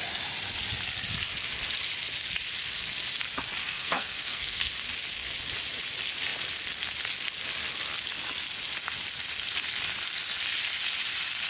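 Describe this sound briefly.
Food frying over high heat.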